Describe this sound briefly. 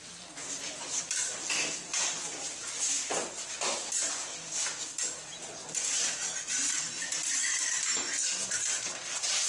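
Rapier blades clashing during a sparring bout.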